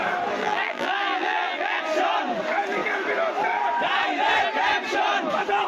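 A large crowd of men shouting together, many loud voices overlapping without a break.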